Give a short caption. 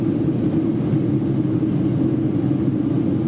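Steady cabin noise inside a Boeing 757-200 in flight, heard from a window seat by the wing: the even drone of the jet engines and rushing air, a constant low hum that doesn't change.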